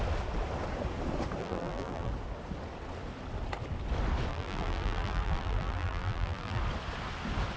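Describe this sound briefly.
Wind buffeting the microphone, with a heavy low rumble, over harbour waves washing and splashing against a rock shelf; the wash swells and eases as each wave comes in.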